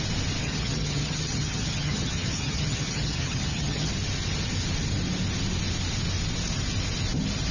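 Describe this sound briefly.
A steady hiss of background noise.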